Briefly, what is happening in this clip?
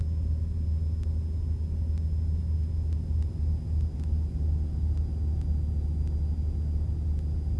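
Cessna 172's four-cylinder piston engine and propeller droning steadily in flight, heard from inside the cabin, with a faint steady high whine over it.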